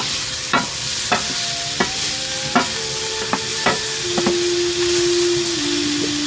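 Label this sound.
frying pan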